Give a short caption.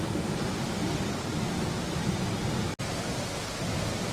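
Steady rush of a waterfall: a dense, even hiss of heavy falling water.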